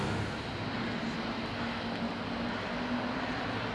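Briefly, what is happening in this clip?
Diesel city buses running and pulling away.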